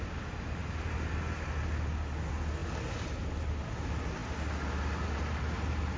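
Busy city street ambience: a steady low rumble of traffic noise, with a brief rise of hiss about two and a half seconds in.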